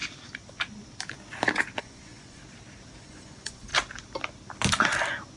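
Foil Capri Sun drink pouch crinkling as it is held and sucked at, mixed with small mouth and chewing sounds, in scattered short crackles. A sharp, louder click comes near the end.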